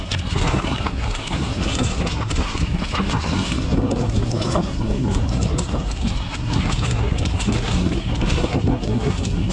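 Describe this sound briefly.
Downhill mountain bike descending a rough trail at speed: a continuous clatter of tyres over dirt and rocks with the chain and frame rattling over the bumps.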